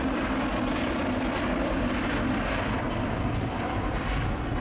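Airbus A350-1000's twin Rolls-Royce Trent XWB turbofans at takeoff thrust, a steady loud jet rush as the airliner accelerates down the runway and rotates near the end.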